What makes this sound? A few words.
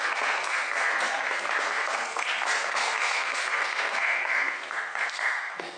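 applause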